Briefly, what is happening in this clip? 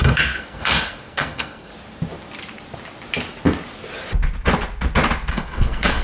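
A door opening and closing.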